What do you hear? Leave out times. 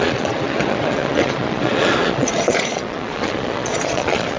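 Footsteps scrambling up a loose, sandy dirt bank, with scattered scuffs and clicks and light metallic jingling from carried gear.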